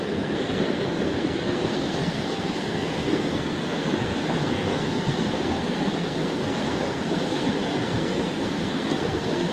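Rushing water of a small mountain trout stream running high and fast after heavy rain, a steady, unbroken rush.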